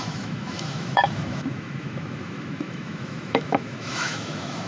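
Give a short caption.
An aluminium beer can and a metal camp mug being set down on and handled over a thick wooden board: a few sharp knocks and clinks.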